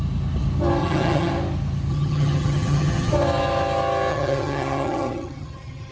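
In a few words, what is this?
train horn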